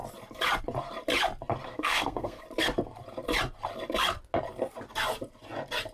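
Hand plane taking shavings off a wooden workpiece: a quick run of short swishing strokes, about ten of them, each lasting a fraction of a second.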